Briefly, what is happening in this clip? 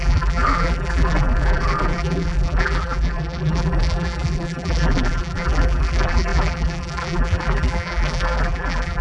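Wind buffeting the camera microphone over the low rumble and rattle of an enduro mountain bike running fast downhill over a leaf-covered dirt trail.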